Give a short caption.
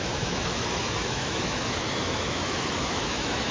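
A mountain creek rushing over rocks, a steady, even hiss of white water.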